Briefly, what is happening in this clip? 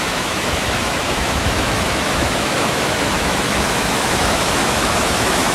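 Rushing water of a waterfall and rocky stream, a steady hiss that grows gradually louder.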